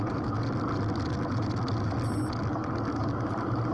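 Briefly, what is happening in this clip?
Steady engine-like drone at an even pitch.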